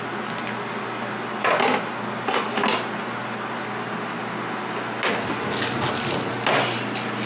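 Kitchen clatter: a handful of short, sharp knocks and clacks, some in quick pairs, over a steady low hum.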